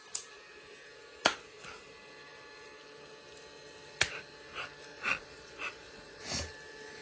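Steady hum of a small battery bubble machine's fan motor. A few sharp clicks and, in the second half, four short breathy sounds lie over it.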